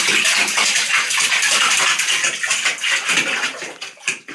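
A small dog paddling its legs in a bathtub of water: a quick, continuous run of small splashes that fades away near the end.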